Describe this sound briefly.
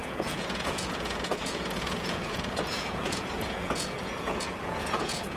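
Train rolling on the rails: a steady low rumble with a constant hum, and frequent sharp clicks of wheels over rail joints.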